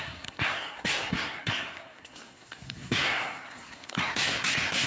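Gunfire: sharp shots, each followed by an echoing decay, coming singly and irregularly at first, the loudest about three seconds in, then a quicker string of shots near the end.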